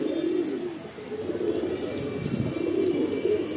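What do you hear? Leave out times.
Domestic pigeons cooing continuously, many low overlapping coos at once.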